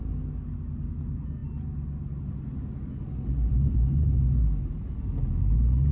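2014 Mustang GT's 5.0 Coyote V8 running, a steady low rumble whose revs climb about three seconds in, drop back, and rise again near the end.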